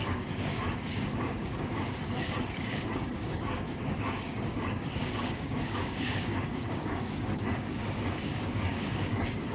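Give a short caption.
Envelope bag making machine running: a steady mechanical drone with a faint regular ticking from its cycling parts and short bursts of hiss now and then.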